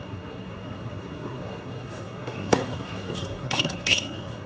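Tennis ball struck by rackets on a hard court: a sharp serve hit about two and a half seconds in, followed by several quicker hits and bounces of the ball as the rally starts.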